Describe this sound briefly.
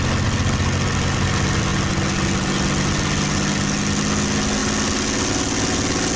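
The Packard Merlin V-1650-7 V12 of a P-51D Mustang running on the ground before takeoff, heard from inside the cockpit.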